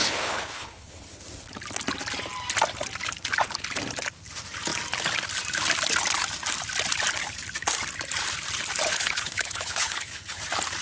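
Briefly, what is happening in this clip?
Hand-crumbled sand-cement.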